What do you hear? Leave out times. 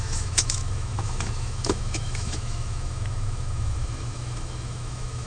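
Trading cards handled and sorted by hand, with a few faint clicks and taps as cards are picked up and set down, over a steady low hum.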